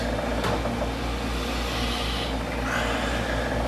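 A man softly sniffing a glass of beer to take in its aroma, a quiet noisy breath swelling about two seconds in, over a steady low room hum.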